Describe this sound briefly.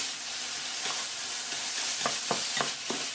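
Diced eggplant and tomato sizzling in a hot frying pan while a spatula stirs and scrapes them, with scattered clicks of the utensil against the pan.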